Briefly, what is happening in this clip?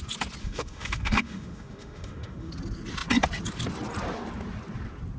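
Light, scattered clicks and taps from wires and a soldering iron being handled and moved into place, in two short clusters, over a low steady rumble.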